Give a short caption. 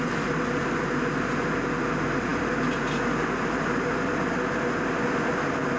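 Steady cabin drone inside a Boeing 737-800 airliner in flight at altitude: engine and airflow noise with a constant low hum and a faint high whine over it.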